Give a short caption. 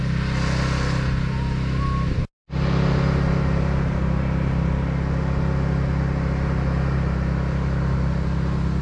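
Engine of a spray rig running steadily while the driveway is sprayed, with a few short hissing bursts of spray.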